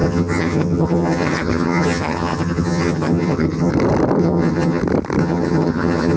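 Wind buffeting the microphone, a steady rumbling rush with a fluctuating level, while moving over open lake ice.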